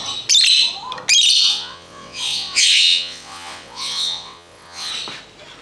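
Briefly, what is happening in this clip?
Cockatiel calling.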